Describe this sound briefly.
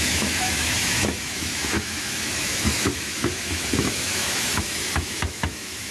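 Steady hiss.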